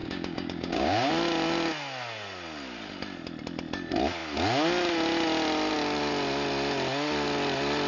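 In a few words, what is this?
chainsaw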